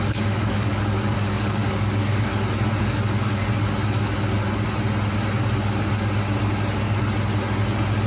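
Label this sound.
folding knife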